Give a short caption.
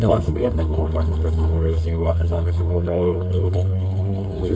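In-cabin sound of the Peugeot RCZ R's 1.6-litre turbocharged four-cylinder engine under way: a steady low drone.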